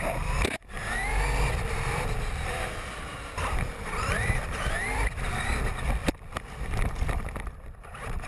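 Radio-controlled monster truck running flat out on pavement, its motor whine rising and falling in pitch again and again as it speeds up and eases off. Under it is a heavy rumble of tyres and wind on the microphone riding on the truck. The sound cuts out briefly just under half a second in.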